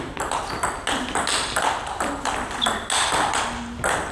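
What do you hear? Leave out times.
Table tennis ball clicking on the table and off the rubber bats.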